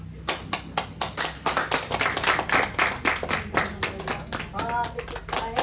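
Audience applauding. The clapping starts about half a second in and soon becomes dense, with a voice heard near the end.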